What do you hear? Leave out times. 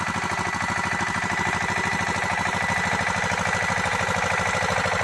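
Kamco power tiller's single-cylinder diesel engine running under load as it drags a leveling board through a flooded paddy field, growing steadily louder as it comes up close.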